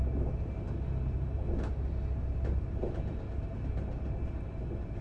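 Passenger train running, heard from on board: a steady low rumble that eases about three seconds in, with a few short sharp clicks and knocks from the carriage.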